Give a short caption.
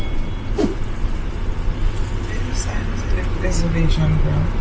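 A car driving, with a steady low engine and road rumble throughout.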